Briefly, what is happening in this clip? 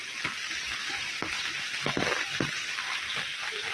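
Steady hiss of rain falling on the tarpaulin roof, leaves and wet ground, with a few sharp knocks and drips now and then.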